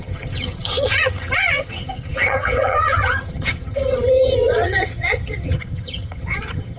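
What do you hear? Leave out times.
Children's voices: a series of short, high-pitched calls and shouts.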